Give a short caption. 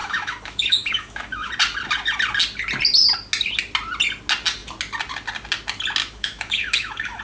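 Budgerigars chattering and warbling in a continuous run of quick twittering notes mixed with sharp chirps and squawks, with a few short lulls.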